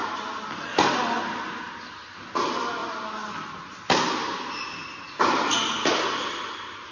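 Tennis rally: about five sharp racket-on-ball hits and ball bounces, one to one and a half seconds apart, each ringing on in the long echo of a large indoor hall.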